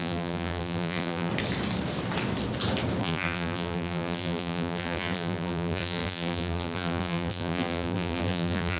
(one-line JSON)
{"title": "wülfrath, hammerstein, im zeittunnel, ausgang", "date": "2008-06-24 22:53:00", "description": "frühjahr 07 morgens - regenwassser einlauf im \"zeittunel\" nahe dem grubenausgang - hier ohne exponate\nproject: :resonanzen - neandereland soundmap nrw - sound in public spaces - in & outdoor nearfield recordings", "latitude": "51.29", "longitude": "7.05", "altitude": "200", "timezone": "Europe/Berlin"}